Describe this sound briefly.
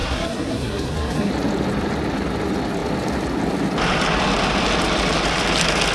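Automatic gantry car wash working over the car, heard from inside the cabin: water spraying and rotating brushes sweeping across the windscreen and body, a dense steady wash noise with a low rumble underneath.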